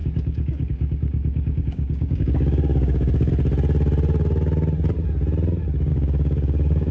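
Motorcycle engine running under the riders, with a quick throbbing beat at first; about two seconds in it picks up and runs louder and steadier, its pitch rising a little and briefly dipping near the end.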